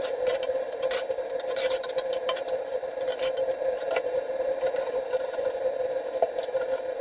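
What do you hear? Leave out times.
Tile adhesive being scraped and spread on the back of a ceramic tile with a trowel, and the tile being set against the wall: irregular small scrapes, squelches and clicks over a steady hum.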